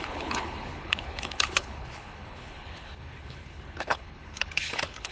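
Groceries being handled and loaded from a shopping trolley into a car boot: scattered light clicks and knocks over a low steady outdoor background.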